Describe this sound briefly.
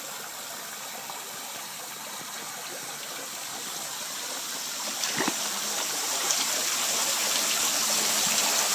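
Water falling from the coiled copper tubes of an egg-shaped fountain sculpture, splashing and trickling steadily into its pool.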